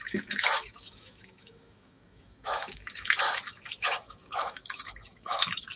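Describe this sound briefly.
Muscovy duck dabbling for chopped collard greens in a tub of water: wet slurps, splashes and bill clicks in irregular clusters with short pauses between them.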